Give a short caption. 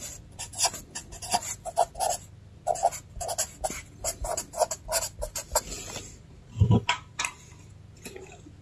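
Close-up handwriting on lined spiral-bound notebook paper: a quick, irregular run of short scratching strokes.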